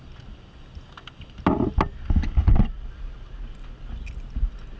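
A burst of knocks and thumps lasting about a second, starting just under two seconds in, over a low steady rumble.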